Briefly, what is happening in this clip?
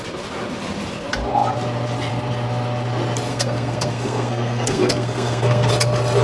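Kitchen clatter: knocks and clinks of metal trays and wire racks being handled.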